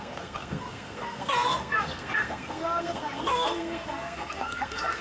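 Chickens clucking, with a loud call about one and a half seconds in and another about two seconds later.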